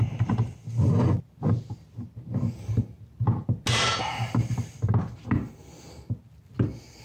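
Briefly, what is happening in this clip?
Irregular knocks and clicks of metal drum-brake parts being handled and fitted by hand.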